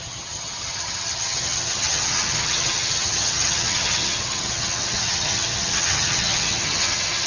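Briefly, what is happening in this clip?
Heavy rain falling on pavement and grass, a steady hiss over a low rumble.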